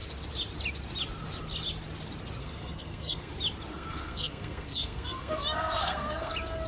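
A rooster crows once, starting about five seconds in and ending in a long, slightly falling note, over the steady chirping of small birds.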